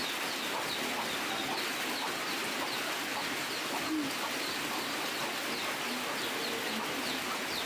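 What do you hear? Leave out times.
Steady rain, with chickens clucking now and then and small birds chirping repeatedly.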